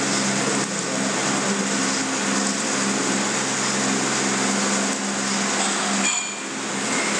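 Steady machine hum over a loud hiss, like a motor running, with a brief dip about six seconds in.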